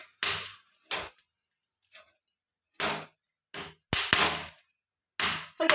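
Corn cob roasting over a gas burner flame, its kernels crackling and popping in short irregular bursts. A voice murmurs briefly near the end.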